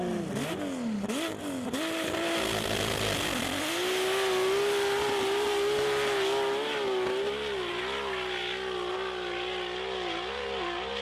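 Turbocharged sand-drag SUV engine blipped hard up and down for about four seconds, then held at full throttle at a high, slightly wavering pitch as the vehicle climbs the dune. The engine sound cuts off near the end.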